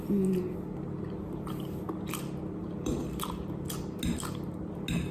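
Close-up eating of pansit canton noodles and egg: chewing and mouth sounds, with a few sharp clicks of a metal fork against a ceramic bowl.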